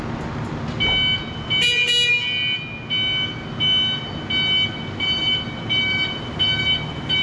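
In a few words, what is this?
forklift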